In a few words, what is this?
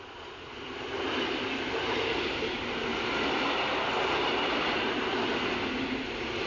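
train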